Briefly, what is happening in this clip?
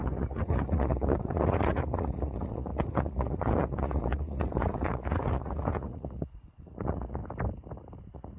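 Wind buffeting the microphone in gusts: a loud, rough rush with no steady tone, easing briefly a few times.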